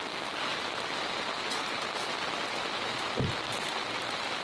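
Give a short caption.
Steady rain falling, with a few sharp, louder drip knocks standing out.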